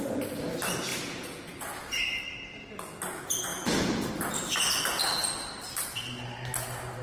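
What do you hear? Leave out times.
Table tennis rallies: a celluloid-type ball clicking back and forth off rubber paddles and the table top in quick, irregular runs of sharp taps. Men's voices are heard between points.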